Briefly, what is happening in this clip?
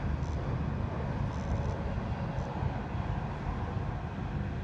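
Electric commuter train running between stations, heard from inside the carriage: a steady low rumble that does not let up.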